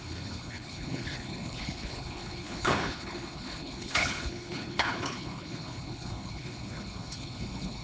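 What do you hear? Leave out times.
Steady hum of operating-room equipment.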